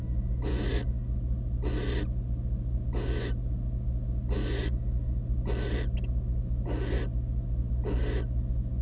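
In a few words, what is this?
barn owl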